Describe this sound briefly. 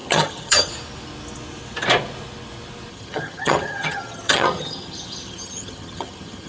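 Sharp metal clicks and clunks from a John Deere Z515E zero-turn mower's deck-height lift pedal and latch being worked, with the engine off.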